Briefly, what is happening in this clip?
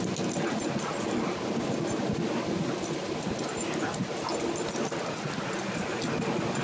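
Dogs making low whimpering noises throughout, with many light, high clicks and jingles mixed in.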